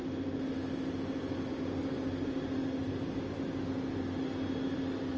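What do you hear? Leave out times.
Dennis Dart single-deck bus's diesel engine idling.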